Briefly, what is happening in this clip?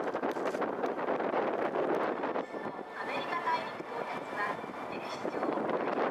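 Steady wind rushing over the microphone on the open deck of a moving harbour cruise boat, mixed with the boat's running and water noise.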